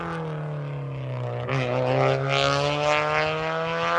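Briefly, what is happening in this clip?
A rally car's engine approaching and passing at speed. The revs climb, break off and climb again several times.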